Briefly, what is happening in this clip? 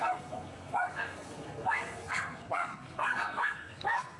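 A steady hum with small birds chirping.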